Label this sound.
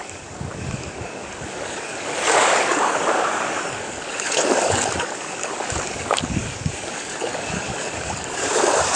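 wind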